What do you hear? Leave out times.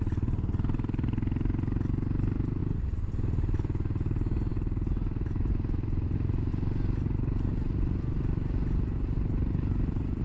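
Suzuki DR 650 RS single-cylinder engine running under way. The engine note drops off briefly a few times and picks up again, over steady wind and road noise.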